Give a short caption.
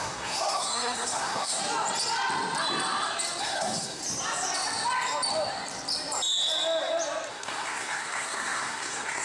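Basketball game in a gymnasium: a ball bouncing on the court amid a constant hubbub of players' and spectators' voices, echoing in the large hall.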